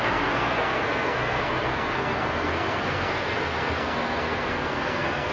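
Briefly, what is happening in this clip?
Street traffic noise.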